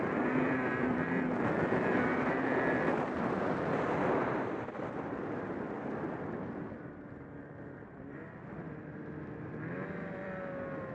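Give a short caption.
Ski-Doo 800 H.O. two-stroke snowmobile engine running under throttle in deep snow, its pitch wavering as the throttle is worked.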